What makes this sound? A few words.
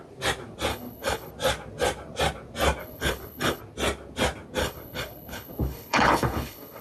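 scissors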